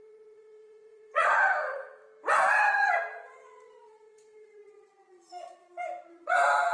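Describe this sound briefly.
Beagle howling in response to a siren.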